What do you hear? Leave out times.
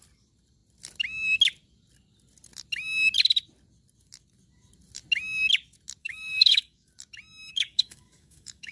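Caged prenjak songbird calling over and over.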